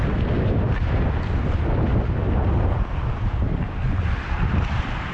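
Wind buffeting the microphone of a helmet-mounted action camera as the player skates hard, with a steady rush of noise and low rumble, under which hockey skate blades scrape and cut the ice.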